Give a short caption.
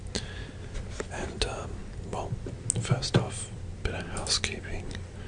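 A man whispering close to the microphone in short, breathy phrases, over a low steady hum.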